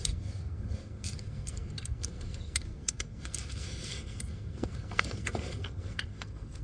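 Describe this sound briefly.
Small metal pieces clinking and jangling in irregular bursts, with a few sharp clicks, over a low steady hum.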